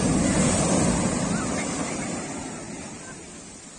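Surf washing up a sandy beach: a wave's rush of foaming water that is loud at first and fades away over about three seconds as it spreads and drains.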